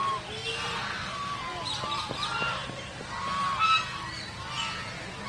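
A flock of white domestic geese honking, with many short nasal calls overlapping and repeating throughout.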